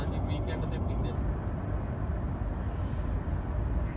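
Steady low rumble of tyre and engine noise inside the cabin of an SUV driving along a wet highway.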